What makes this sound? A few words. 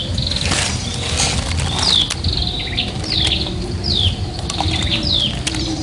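animal calls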